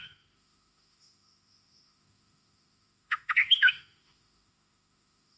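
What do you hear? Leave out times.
Stripe-throated bulbul singing.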